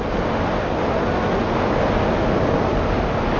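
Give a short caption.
Yamaha FZ-07 parallel-twin engine running under way with heavy wind rush on the helmet-mounted microphone.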